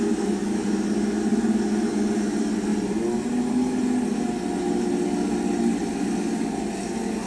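Volkswagen Beetle drag car's engine idling steadily at the start line, its pitch wavering slightly up and down as the car creeps forward to stage.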